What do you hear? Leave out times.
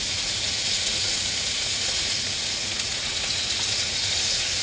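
Thin pork slices sizzling steadily on an electric grill pan's ribbed plate.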